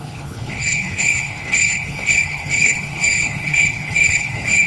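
Cricket chirping in an even run of short pitched chirps, about two a second, over a low steady hum.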